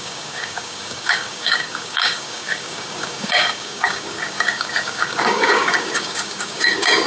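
A handful of faint, irregular small clicks as a nut is threaded by hand onto the oil pump's drive sprocket, with a soft rustle of gloved fingers.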